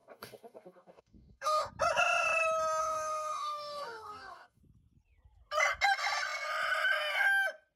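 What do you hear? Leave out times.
Roosters crowing, five long crows each ending in a falling note.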